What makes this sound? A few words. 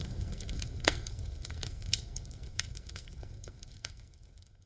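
bonfire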